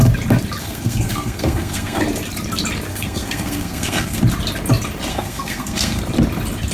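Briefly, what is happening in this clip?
Siberian kittens suckling at their mother: faint, irregular wet smacks and little clicks, scattered through the whole stretch.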